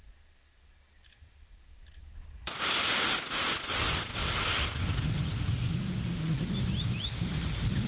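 A low rumble at first, then, about two and a half seconds in, a sudden change to outdoor sound: a cricket chirping regularly, about two chirps a second, over wind rumbling on the microphone that grows louder.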